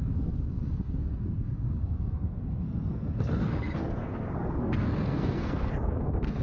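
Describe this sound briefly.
Wind buffeting the microphone of a camera on a moving vehicle, over a steady low road rumble.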